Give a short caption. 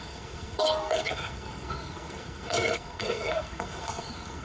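Metal spoon knocking and scraping against a stainless steel bowl as paste is tapped off it.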